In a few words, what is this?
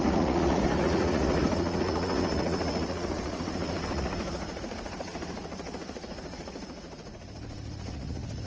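helicopter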